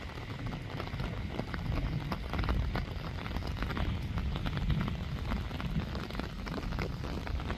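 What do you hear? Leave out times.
Thunderstorm downpour falling on wet pavement and foliage: a steady rain hiss dotted with close, individual drop hits.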